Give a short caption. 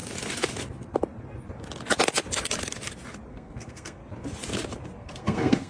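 Crinkling and rustling of plastic and paper packaging being handled and torn open. The crinkling comes in irregular stretches.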